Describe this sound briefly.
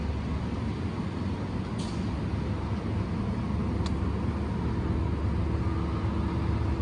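Steady city street traffic rumble from passing vehicles.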